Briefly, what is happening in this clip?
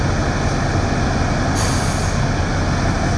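Heavy truck engine idling with a steady low rumble.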